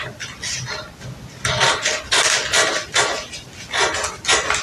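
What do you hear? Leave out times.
Scissors cutting paper.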